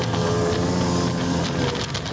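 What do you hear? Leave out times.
Snowmobile engine running while under way.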